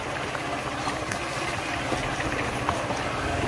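Motorbike engine running steadily at low speed, a low hum under even wind noise on the microphone.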